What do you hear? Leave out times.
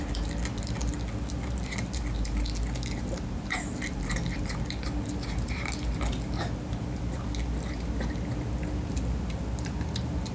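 Miniature schnauzer puppy chewing and gnawing a chicken drumstick.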